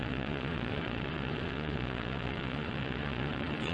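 An engine idling steadily, with a brief high chirp near the end.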